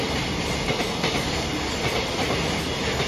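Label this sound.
train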